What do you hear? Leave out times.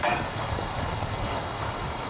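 Clanks and knocks from a steel hand truck carrying a granite monument piece as it is tipped back and rolled.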